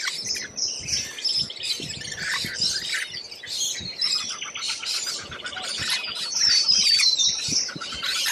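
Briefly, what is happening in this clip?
Rainbow lorikeets chattering at a feeder.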